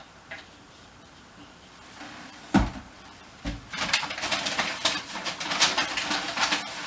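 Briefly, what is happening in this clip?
Handling noises at a table: a few faint clicks.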